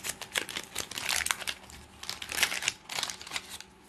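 Wax-paper wrapper of a 1987 Topps football card pack crinkling as it is torn open, in a string of irregular rustles that die down near the end.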